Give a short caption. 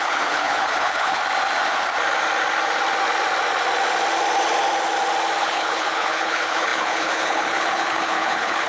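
DS301 handheld planetary polisher, driven by a FEIN electric polisher, running steadily on a concrete countertop during the final polish with 3000-grit dry resin pads: a constant motor whine over the hiss of the pads.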